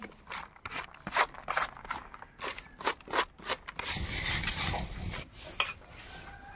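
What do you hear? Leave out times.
Leafy greens being chopped on a boti, a fixed curved blade.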